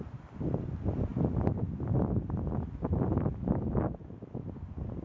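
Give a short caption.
Wind buffeting the microphone in uneven gusts, a loud low rumble that swells and drops.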